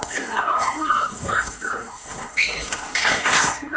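Indistinct voices: short, bending vocal sounds with no clear words.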